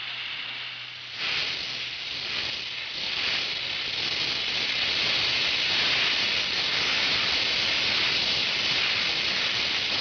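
Oxy-acetylene welding torch flame hissing and crackling as it melts the weld puddle on thick plate, growing louder about one and a half seconds in.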